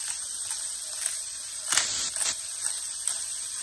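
Shredded cabbage frying in bacon grease in a pot: a steady high sizzle, with a couple of sharp taps about two and two and a half seconds in.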